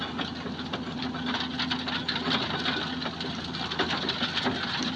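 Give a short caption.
Kobelco SK200 hydraulic excavator's diesel engine running and rising and falling under hydraulic load.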